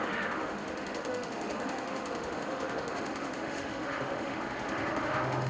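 Small engine of a hydraulic rescue-tool power unit running steadily with a rapid, even pulse, left running while the roof of the wrecked car lies cut open. A low steady hum joins in near the end.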